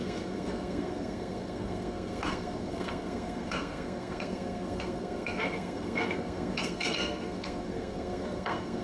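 Knife cutting down through a sandwich of brioche bun and crisp panko-crusted fried cod: scattered light clicks and crackles, thickest in the second half, over a steady faint hum.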